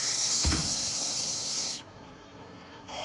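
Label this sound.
hiss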